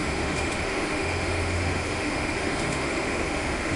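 Steady room hiss with a low hum, like a computer fan or ventilation. A few faint computer mouse clicks come through it: a quick pair about half a second in and one near three seconds.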